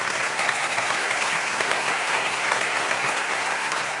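A congregation applauding: dense, steady clapping that begins to thin out near the end.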